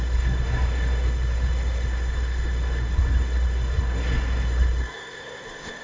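Electrical hum from a church sound system's microphone channel: a deep, steady hum that cuts off abruptly about five seconds in, leaving only a faint hum and a light click near the end.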